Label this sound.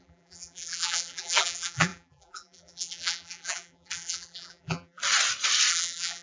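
foil wrapper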